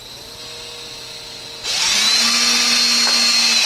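Cordless drill driving a screw through a metal Lazy Susan bearing plate into a round board: a faint, steady motor whine at first, then about two seconds in it gets louder and runs steadily to the end, with one brief click near the end.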